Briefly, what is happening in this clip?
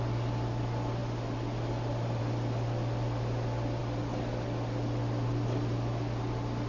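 Metro Cammell (MLR) electric multiple-unit train standing at a platform with its doors open, giving a loud, steady low hum with a fainter higher tone above it.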